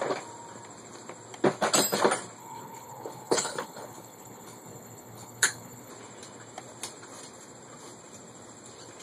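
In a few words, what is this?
hand tools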